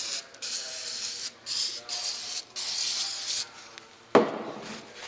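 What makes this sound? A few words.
spray can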